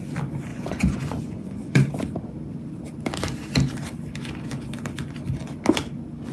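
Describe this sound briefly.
Tarot cards being gathered up and stacked by hand on a cloth-covered table: soft slides of card against card with scattered light taps.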